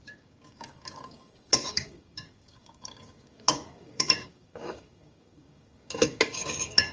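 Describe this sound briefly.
Metal utensil stirring and clinking irregularly against the inside of a ceramic teapot.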